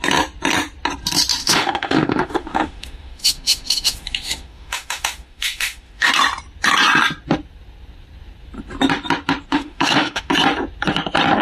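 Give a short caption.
Toy wooden and plastic play-food pieces clacking together and being cut apart with a toy wooden knife on a plastic cutting board: bursts of rapid clicks and knocks with short pauses between.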